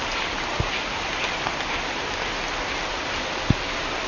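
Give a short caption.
Steady rain falling, with a handful of separate louder drops or drips.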